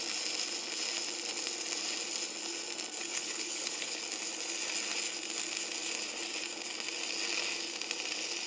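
Stick-welding arc of a 3.2 mm electrode burning at about 141 amps: a steady crackling sizzle with a faint low hum underneath.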